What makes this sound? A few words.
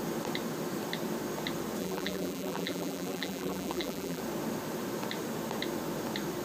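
keyboard clicks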